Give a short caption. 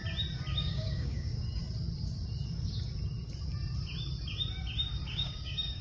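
Outdoor animal ambience: a steady high insect drone over a low rumble.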